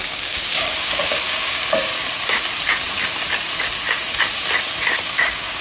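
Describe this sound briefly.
Sliced onions sizzling in butter and oil in an enamelled cast-iron braiser, with a pepper mill grinding black pepper over them in short clicky bursts and a spatula scraping and stirring through the onions.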